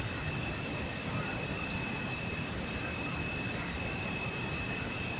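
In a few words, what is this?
chirping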